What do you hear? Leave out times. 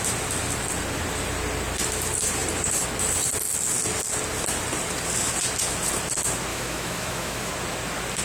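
Hands working at the clear packing tape on a cardboard shipping box to open it: scattered sharp crackles and clicks of tape and cardboard, in several short flurries.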